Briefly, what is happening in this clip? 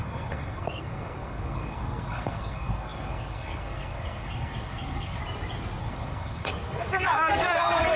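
Players' voices calling out across an outdoor cricket field.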